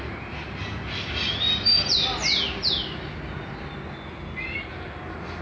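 A bird calling: a quick run of high notes, each sliding steeply downward, about two seconds in, then two short notes about five seconds in.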